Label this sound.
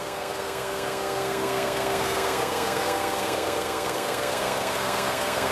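wood chipper engine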